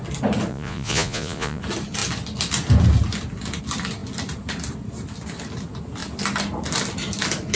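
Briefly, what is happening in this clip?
Unpacking and handling noise: a dense run of small clicks, taps and rustles.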